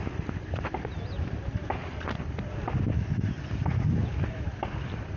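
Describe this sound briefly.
Footsteps on a dirt path, with many short scuffs and clicks from walking with a handheld camera.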